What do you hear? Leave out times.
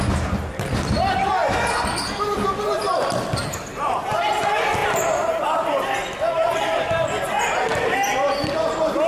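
Futsal ball being kicked and bouncing on a sports-hall floor, with players' shouts and calls echoing through the hall.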